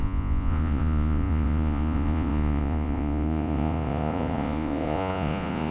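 2006 MV Agusta F4 CC's 1078 cc inline-four engine pulling away, heard from the saddle. Its note steps up about half a second in, then rises steadily as the bike accelerates and levels off near the end.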